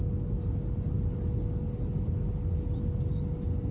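Airbus A321 cabin noise heard from a window seat over the wing on final approach with flaps extended: a steady, loud rumbling roar of the engines and airflow, with a steady mid-pitched hum and a few faint ticks.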